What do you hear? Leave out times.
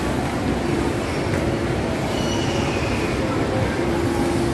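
Steady low rumble of the ambient noise inside a large shopping mall.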